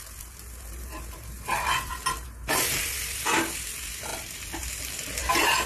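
Ragi rotti sizzling on a hot iron tawa. The sizzle jumps louder about two and a half seconds in and carries on steadily, with a few short knocks and a metal spatula scraping under the rotti near the end.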